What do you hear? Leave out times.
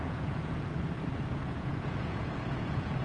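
Fire trucks' engines running at idle with street traffic noise, a steady low rumble with no siren or horn, broken by a few abrupt cuts between shots.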